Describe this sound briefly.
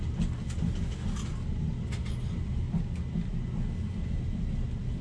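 Low-floor tram running along its track, heard from inside the car: a steady low rumble with scattered light clicks and rattles.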